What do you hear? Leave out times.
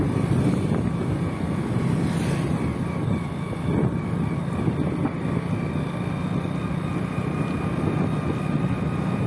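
Motorcycle running at a steady cruise, its engine a steady low drone under road and wind noise.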